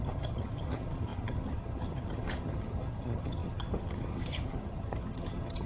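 Close-miked chewing of a piece of baked mooncake: soft, wet mouth sounds with scattered small clicks, over a steady low hum.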